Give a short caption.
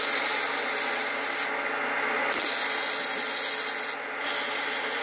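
MIG welding on a steel beam.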